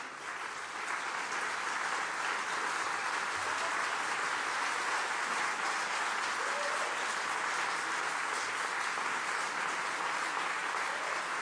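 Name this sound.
applause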